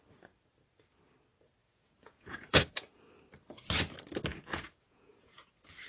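A sharp click about two and a half seconds in, then the blade of a sliding paper trimmer scraping along its rail in short strokes as it slices through cardstock.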